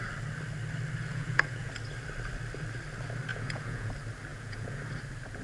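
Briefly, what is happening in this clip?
Steady rolling noise of a bicycle ridden on a paved road.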